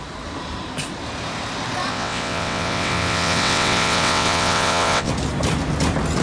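Street traffic heard through an open window, swelling steadily as a vehicle approaches and cut off abruptly about four and a half seconds in. Then comes a different stretch of outdoor street noise with scattered clicks and a brief beep.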